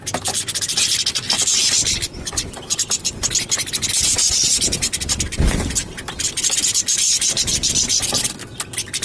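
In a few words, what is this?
goldfinch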